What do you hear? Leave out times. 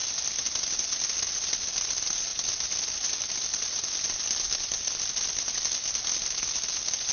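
Small stone waterfall steadily splashing into a garden pond, a dense crackling hiss.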